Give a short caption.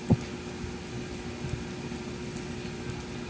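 Steady rain falling during a storm.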